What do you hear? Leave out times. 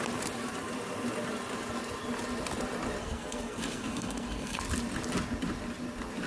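Nylon cast net rustling and its weighted rim rattling as it is pulled open on grass, with caught fish flapping against the ground.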